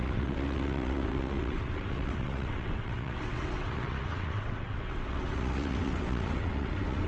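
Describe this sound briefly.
Honda Super Cub C125's single-cylinder four-stroke engine and exhaust running steadily while riding, its note shifting in pitch a few times as the speed changes.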